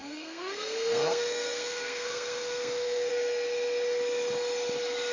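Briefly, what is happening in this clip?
Handheld cordless mattress vacuum cleaner switched on.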